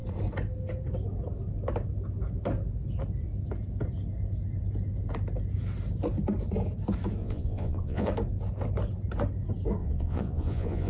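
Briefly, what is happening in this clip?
Hard plastic windshield cowl panel being handled and pressed into place on a car: scattered, irregular clicks, taps and rubbing of plastic parts, with a few sharper snaps, over a steady low hum.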